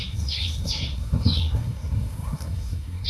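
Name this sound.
animal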